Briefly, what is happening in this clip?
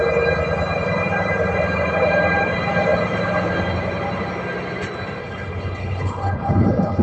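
ÖBB Class 2016 diesel-electric locomotive pulling away with a freight train of loaded stake wagons.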